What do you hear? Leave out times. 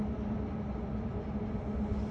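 DD55 diesel shunting locomotive running at low speed with a steady engine drone, hauling a rake of tank wagons.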